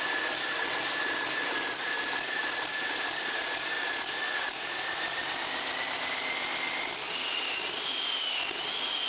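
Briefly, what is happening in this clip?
Cummins ISX inline-six diesel running on an engine stand, revved up and down. A high whine rises with each rev.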